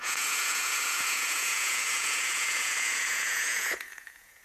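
A long draw on a Geekvape Zeus X dual-coil rebuildable tank atomizer: a steady hiss of air pulled through the tank's airflow holes while the coils fire, lasting about four seconds and stopping abruptly. The airflow is about a third closed, at about 70–75 watts, a restrictive draw.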